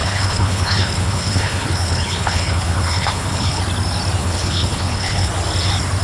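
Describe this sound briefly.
Rural outdoor ambience: scattered bird calls, including crows cawing, over a steady high insect drone and the low steady hum of a distant passing train.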